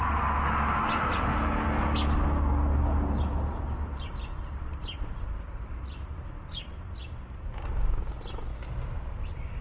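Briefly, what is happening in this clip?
Sparrows chirping in short, scattered calls over a steady low outdoor rumble.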